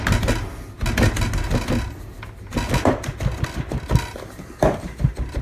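Moulding sand being filled into a wooden flask and packed down by hand and with a hand rammer: irregular thuds and rustling, with a sharp knock a little past the middle and the loudest one near the end.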